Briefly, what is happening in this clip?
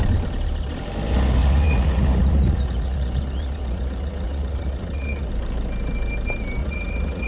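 Citroën C8 minivan driving along a rough grassy dirt track: engine running with a low rumble from the tyres and body over the uneven ground.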